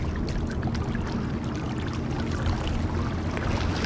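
A boat engine running with a steady low drone over the water, with small waves lapping and splashing at the shore.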